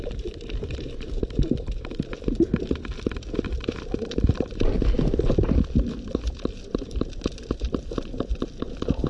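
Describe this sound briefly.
Underwater sound through an action camera's housing while diving over a coral reef.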